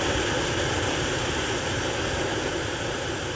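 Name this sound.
lance lights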